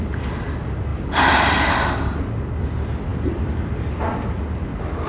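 A woman sighing: a breathy exhale about a second in, and another softer one near the end, over quiet room tone.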